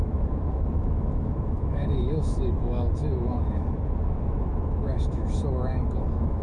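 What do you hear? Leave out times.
Steady road and engine noise inside the cabin of a moving vehicle at highway speed, a constant low rumble with tyre hiss. Faint voice-like sounds come through several times over the noise.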